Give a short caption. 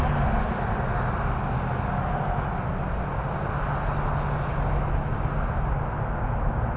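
Steady rumble of a Boeing 787's jet engines heard from a distance, strongest in the low end, holding level with no sharp rise or fall.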